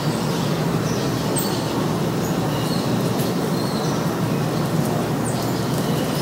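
Scattered short, high chirps and whistles from small animals, over a steady low background noise.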